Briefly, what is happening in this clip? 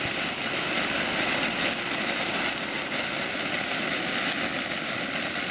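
A 200-gram cone fountain firework spraying sparks with a loud, steady rushing hiss.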